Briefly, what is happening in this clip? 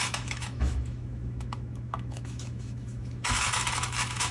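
Paper and laminated craft pieces being handled: two spells of rustling.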